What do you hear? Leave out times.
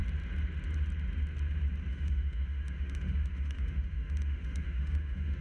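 Car driving on a wet road, heard through a hood-mounted action camera: a steady, heavy low rumble of wind and road noise.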